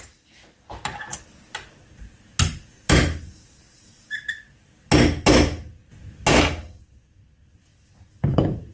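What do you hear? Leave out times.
Small hammer tapping a steel pin home through the hand lever and breech bolt of a Winchester (Miroku) 1886 rifle.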